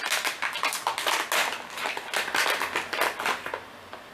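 Blind-box toy packaging being handled: a quick, irregular run of cardboard and plastic-wrapper crinkles and taps, the loudest about one and a half seconds in, stopping about three and a half seconds in.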